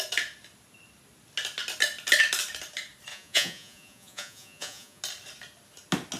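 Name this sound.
spoon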